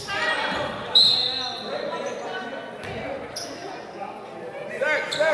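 Basketball game on a hardwood court in a large gym: a ball bouncing, with shouting voices and a loud, short, high-pitched squeak about a second in.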